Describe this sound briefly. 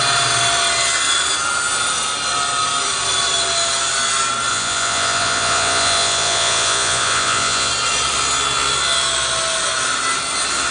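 Handheld circular saw cutting across a grooved slatwall panel.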